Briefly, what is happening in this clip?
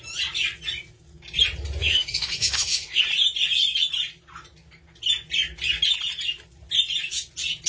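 Budgerigars chattering.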